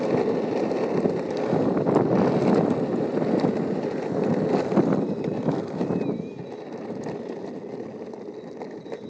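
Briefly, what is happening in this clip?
Wooden pintail longboard rolling over pavement.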